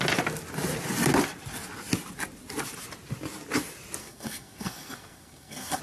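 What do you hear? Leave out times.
Cardboard shipping box being opened and the crumpled kraft packing paper inside handled and pulled out: irregular rustling, crinkling and scraping of paper and cardboard in uneven bursts.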